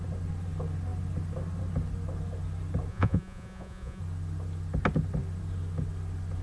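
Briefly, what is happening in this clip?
Steady low hum throughout, with scattered short clicks and taps.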